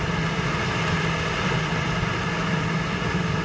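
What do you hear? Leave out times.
Airbus A321 turbofan engines at taxi idle heard from inside the cabin: a steady drone with a strong low hum and several steady higher tones, level throughout as the airliner taxis.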